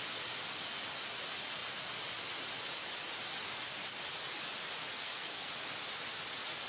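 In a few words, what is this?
forest ambience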